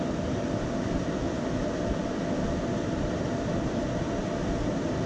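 The two thin 80 mm 24 V DC rear cooling fans of a Flashforge Dreamer NX 3D printer running at full speed: a loud, steady rush of air, measured at about 82 dB at the grille.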